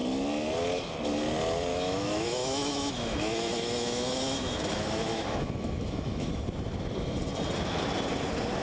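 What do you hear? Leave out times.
KTM SX 125 single-cylinder two-stroke dirt-bike engine pulled hard, its pitch climbing through several upshifts with a brief drop at each shift.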